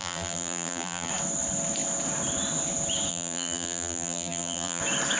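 Steady high-pitched drone of insects, with a few faint bird chirps.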